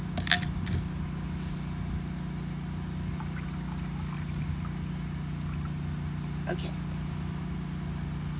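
A few light clicks and knocks of a small brass coffee pot (cezve) being handled, the sharpest about half a second and a second in and another near seven seconds, over a steady low background hum.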